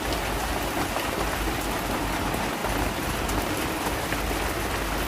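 Rain falling steadily into puddles on a waterlogged path.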